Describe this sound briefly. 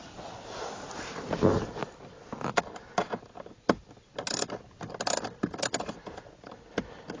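Small ratchet with a 5.5 mm socket clicking in short, irregular runs of sharp metallic clicks as a screw is backed out.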